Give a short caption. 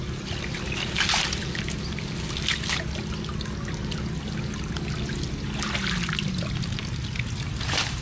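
Water splashing and trickling in several short bursts, over a steady low engine hum.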